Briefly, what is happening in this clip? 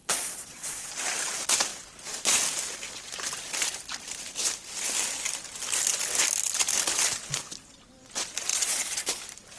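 Machete strokes hacking through tall grass stalks, irregular sharp cuts between stretches of rustling leaves. Water sloshes as the cutters wade in shallow pond water.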